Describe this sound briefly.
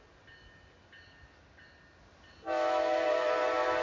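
A diesel passenger train's air horn sounds two long blasts, a short one and a last long one, the pattern blown for a crossing, as a Siemens Charger locomotive approaches.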